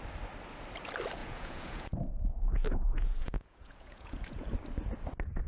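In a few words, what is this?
water splashing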